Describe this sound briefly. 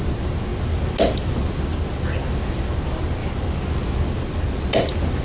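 Spot welder firing three welds through a thin steel strap holding down a vibrating wire strain gauge's cover.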